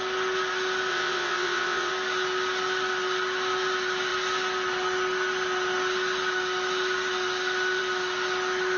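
Handheld electric heat gun running steadily, its fan blowing with a constant hum and airy hiss as it heats plastic tabs to soften them.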